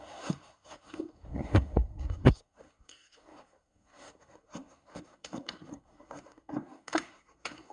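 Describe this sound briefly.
Irregular small clicks, light metallic taps and scrapes, and cloth rustling: hand work with a screwdriver and a shop rag around a motorcycle carburetor's float-bowl drain screw, with camera handling.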